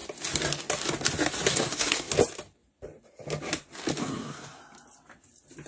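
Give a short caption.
Packing tape being torn and peeled off a cardboard shipping box, with the cardboard flaps scraping and crackling as they are pried apart and folded open.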